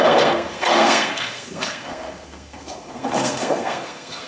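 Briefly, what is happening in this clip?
Hard handling noises.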